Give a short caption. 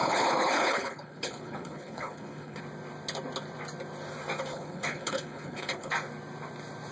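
Elna TSP 72C sewing machine running at its fast pedal speed, stitching through four layers of heavy denim.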